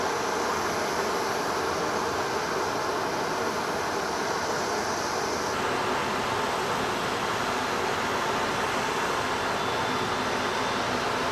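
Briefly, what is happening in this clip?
Boeing C-17A Globemaster III's four Pratt & Whitney F117 turbofan engines whining as the aircraft taxis past.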